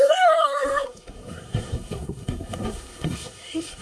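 A child's high voice draws out one word for about a second, then the phone's microphone picks up rustling and irregular low bumps and clicks as it is handled and moved.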